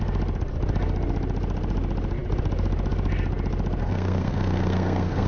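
Very loud, deep bass from four Sundown Audio X 15-inch subwoofers in a Chevy Avalanche, heard from outside the truck, with a fast buzzing rattle from the truck's flexing body panels. About four seconds in, the bass note changes abruptly to a higher one.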